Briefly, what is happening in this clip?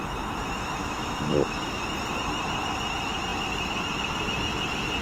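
Siemens Desiro Class 350 electric multiple unit coasting slowly into the platform, a faint steady high whine growing louder as it nears.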